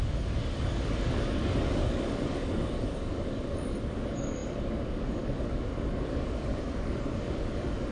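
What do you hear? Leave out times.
A car driving slowly on city streets, with a steady low rumble of engine and tyre noise and surrounding traffic.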